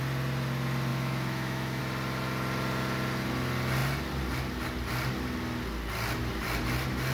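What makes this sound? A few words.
tractor engine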